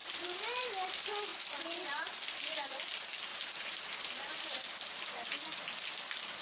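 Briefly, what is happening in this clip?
Steady rain falling, a dense hiss of many fine drop ticks hitting close by.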